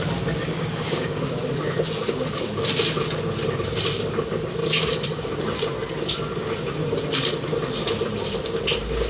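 Dry onion skins rustling and scraping on a bare cement floor as a small child gathers them by hand: scattered light scratches over a steady low hum.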